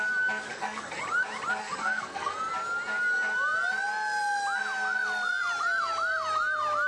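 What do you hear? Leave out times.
Several fire truck sirens sounding at once: overlapping slow wails rising and falling, mixed with runs of fast yelping.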